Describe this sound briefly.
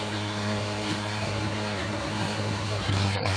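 Massey Ferguson 6480 tractor's diesel engine running steadily under load, driving a TMC Cancela TFK 225 forestry mulcher that shreds small fir trees and brush.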